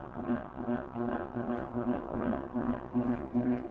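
A low steady hum with faint background noise: room tone between spoken sentences.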